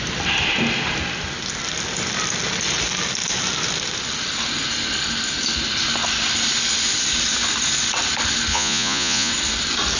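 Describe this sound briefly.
Tol fish coated in rice flour and semolina frying in hot oil in a shallow non-stick pan.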